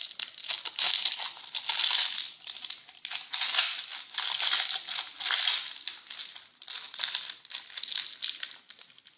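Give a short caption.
Clear plastic candy bag crinkling as it is handled, in bursts.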